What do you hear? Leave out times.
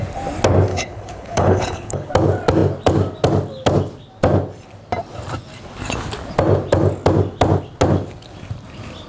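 Chinese cleaver chopping a whole raw duck into pieces through meat and bone on a thick round wooden chopping block.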